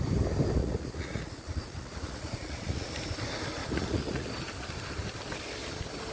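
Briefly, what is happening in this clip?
Wind noise on the microphone over the running noise of a moving vehicle.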